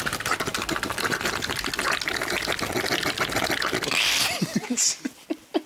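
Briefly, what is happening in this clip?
A man making a noise with his mouth, his hands pressed to his lips and cheeks.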